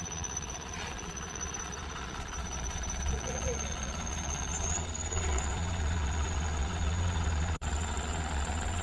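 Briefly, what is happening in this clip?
John Deere 5210 tractor's diesel engine working hard under heavy load as it strains to drag a stuck, loaded trolley on a chain.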